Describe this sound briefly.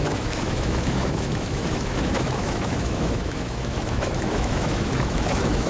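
A Toyota 4x4's wheel churning through overflow water and broken ice on a frozen road, a steady rush of splashing and grinding slush over a low engine rumble.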